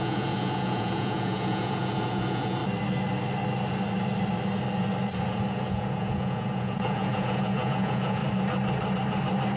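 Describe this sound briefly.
Benchtop metal lathe running under power feed, its motor and gear train giving a steady whine while it turns a white plastic roller blank.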